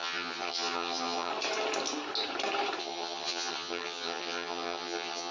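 Breaded bhetki (barramundi) fillet deep-frying in oil in an aluminium kadai on a medium-low flame: a steady sizzle with scattered crackles and pops.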